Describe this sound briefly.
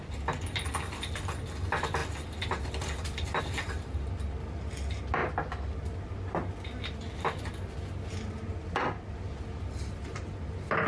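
Kitchenware being handled.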